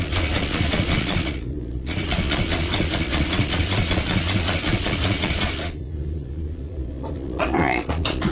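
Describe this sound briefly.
Sewing machine running fast in four runs of stitching, separated by short pauses, as it topstitches along the edge of a fabric wallet panel at a long stitch length.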